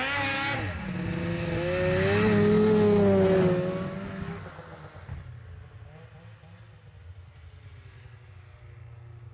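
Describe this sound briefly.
Polaris XC SP 500 snowmobile's two-stroke twin running through a SnoStuff Rumble Pack exhaust can.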